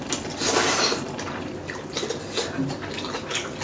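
Udon noodles slurped once from a bowl, a short wet hiss about a second in, followed by a few soft wet mouth clicks of chewing.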